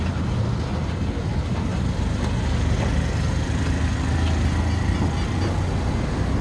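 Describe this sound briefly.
Steady street traffic rumble.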